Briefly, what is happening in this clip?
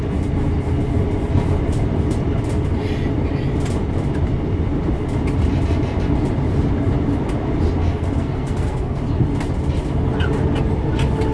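Inside a Class 321 'Renatus' electric multiple unit on the move, heard from the rear of a passenger coach: a steady rumble of wheels on track with scattered clicks.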